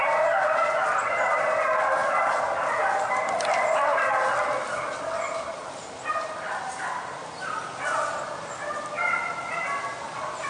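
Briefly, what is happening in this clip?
A pack of rabbit-hunting dogs baying and yelping together, many voices overlapping as they run a rabbit's trail.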